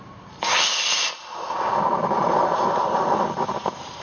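A model rocket motor ignites on a hand-held launcher with a sudden loud whoosh about half a second in. It then keeps burning with a steady hiss and crackle instead of flying off, because the rocket is stuck on the launcher.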